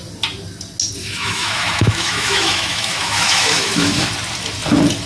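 Battered cauliflower pieces dropped into hot oil, a few soft knocks as they go in, then a faint steady sizzle of deep-frying from about one and a half seconds in.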